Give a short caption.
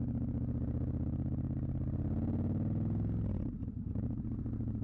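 Triumph Scrambler 1200 XC's 1200 cc parallel-twin engine at low road speed.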